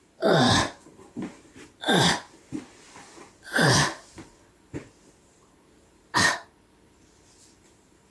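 A person's sharp, breathy exhalations: four short bursts about a second and a half apart.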